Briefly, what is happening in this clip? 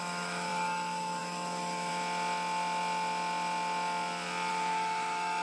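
Mobile feed mill truck's machinery running steadily, its suction hose drawing up corn. It gives an even, loud mechanical whine of several steady tones that hardly changes.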